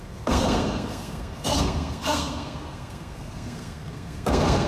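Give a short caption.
Sharp thuds and snaps from a Tang Soo Do form: feet stamping into stances on a raised stage platform and the uniform snapping with each strike, each echoing through a large hall.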